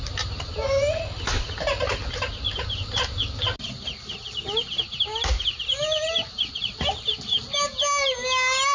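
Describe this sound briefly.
Hand hoe chopping into wet clay soil.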